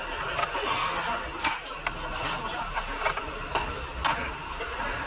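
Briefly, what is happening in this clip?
Irregular sharp metal clicks and taps, about eight of them, from hand tools and parts being handled at a car's front wheel hub, over a steady background hiss.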